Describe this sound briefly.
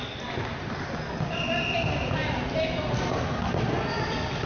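Indoor volleyball rally: the ball is struck and hits the floor in sharp thuds several times, sneakers squeak briefly on the hardwood court, and players call out, echoing in the large gym.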